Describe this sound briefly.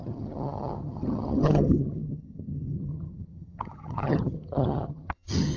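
Water sloshing and splashing right at a camera held low on a bodyboard in the surf.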